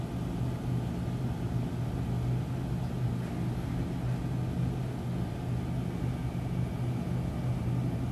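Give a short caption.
NJ Transit Arrow III electric multiple unit standing at the platform, its onboard equipment giving off a steady low hum.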